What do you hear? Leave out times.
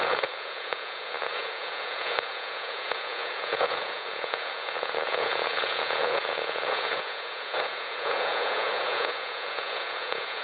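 Steady hiss of static with irregular crackles from a Malahit DSP shortwave receiver in AM mode, tuned across the 3 MHz band with no station coming through. Daytime propagation on the lower band is poor, so few AM stations can be heard.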